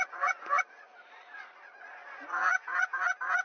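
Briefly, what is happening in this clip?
Large flocks of geese, many of them snow geese, calling overhead as a steady din of honks.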